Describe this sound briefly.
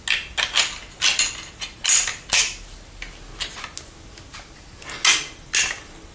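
Crossbow bolts being pushed into the Adderini crossbow's magazine, a little tight because it is new: a run of irregular sharp clicks and clacks with a few short scraping slides.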